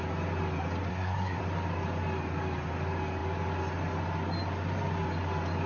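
Tractor engine running steadily under load, towing a disc harrow through soil: an even, low drone with no changes in speed.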